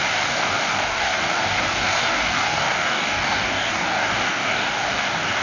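Steady rushing and splashing of a large multi-jet garden fountain.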